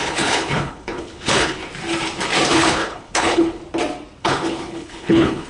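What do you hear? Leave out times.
Plastering trowel scraping and knocking against a container or board while plaster is loaded: a string of short scrapes and clacks, some with a faint ringing note.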